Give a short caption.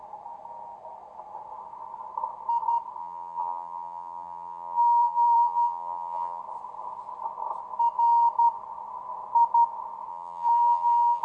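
Morse code (CW) coming from an amateur radio receiver: a keyed tone of about 900 Hz in runs of dots and dashes over steady hiss that is narrowed by an audio filter, with a few short static crackles.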